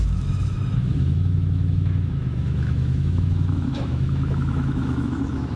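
Hummer H2's V8 engine idling with a steady low rumble, with a couple of sharp knocks from the truck.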